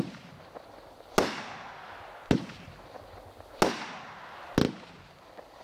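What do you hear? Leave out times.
Red Rhino 'Monkey Business' consumer firework cake firing shot after shot.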